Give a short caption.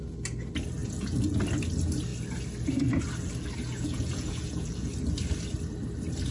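Kitchen faucet running into a stainless-steel sink while a plastic container is rinsed under the stream.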